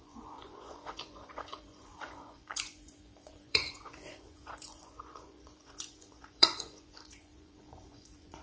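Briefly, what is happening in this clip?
Close-up chewing and mouth smacking as a woman eats forkfuls of white rice and stew, with sharp, irregular clicks scattered throughout and a faint steady hum beneath.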